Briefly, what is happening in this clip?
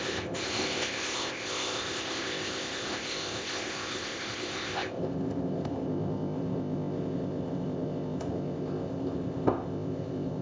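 A propane forge burner runs with a steady roar.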